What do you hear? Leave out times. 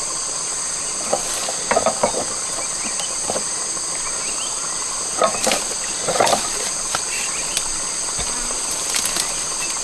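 High-pitched insect calls: a pulsing buzz and a steady whine over an outdoor background.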